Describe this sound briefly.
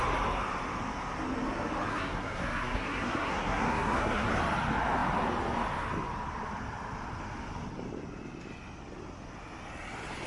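Road traffic.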